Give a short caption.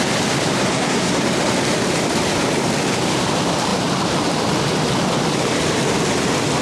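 Mountain stream rushing steadily as it cascades over rock slabs into pools.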